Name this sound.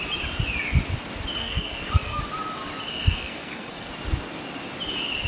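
bird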